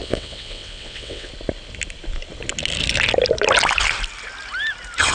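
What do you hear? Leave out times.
Water heard through a GoPro's underwater housing as a swimmer does breaststroke: muffled rumble with small clicks and knocks.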